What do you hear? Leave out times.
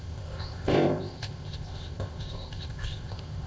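Plastic RC bulldozer toy handled and turned over: scattered sharp clicks and knocks.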